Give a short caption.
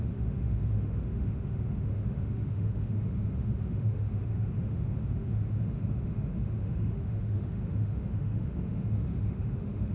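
Steady low rumble of an airliner's jet engines and rushing airflow, heard from inside the passenger cabin in flight.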